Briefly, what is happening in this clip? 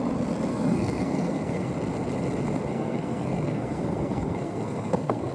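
Plastic penny board wheels rolling steadily over pavement, with a few sharp clicks as they cross cracks or joints.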